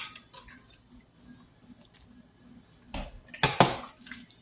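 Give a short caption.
Soup ladled into a ceramic bowl: two short splashing pours.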